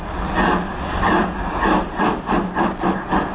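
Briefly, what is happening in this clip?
Midland 4F 0-6-0 steam locomotive 43924 pulling away with a train.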